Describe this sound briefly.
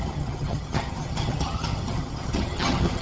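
Miniature 15-inch gauge steam locomotive and its train running into the station, growing louder as it approaches.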